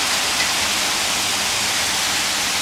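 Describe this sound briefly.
Rain mixed with hail falling steadily on paving and grass: a dense, even hiss.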